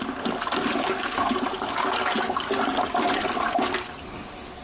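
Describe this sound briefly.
Wooden spoon stirring dry malt extract into hot water in a large stainless steel brew kettle. Liquid sloshes and the spoon knocks and scrapes irregularly against the pot, easing off briefly a couple of times.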